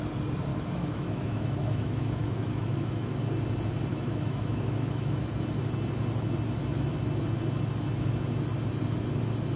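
Front-loading washing machine on its spin cycle, the motor and drum running at a steady speed with a low hum and a faint high whine. The drum is full of suds from too much liquid detergent.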